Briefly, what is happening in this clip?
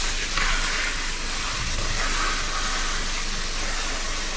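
Garden hose spraying water onto oil palm fruits in a plastic basket as they are washed, a steady hissing spatter.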